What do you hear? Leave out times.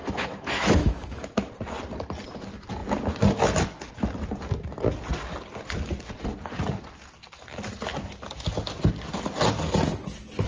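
A cardboard shipping box being opened by hand: irregular knocks, scrapes and rustles of cardboard and paper packing.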